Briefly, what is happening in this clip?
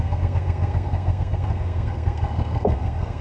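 Snowmobile engine running steadily at idle.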